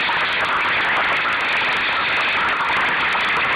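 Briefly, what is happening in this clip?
Steady rushing of wind and water as a sailing dinghy moves through choppy water: an even, unbroken hiss.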